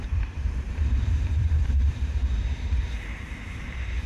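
Wind buffeting the microphone on an open boat at sea, an uneven low rumble that gusts strongest about one and a half seconds in, over a steady rush of water.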